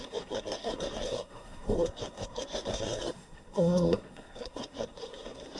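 Piglet restrained for castration, breathing in rapid pants of several breaths a second, with two short low grunts, the second a little under four seconds in.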